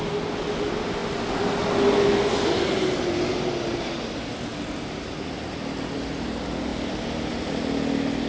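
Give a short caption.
Motor traffic on a city road, a steady wash of engines and tyre noise.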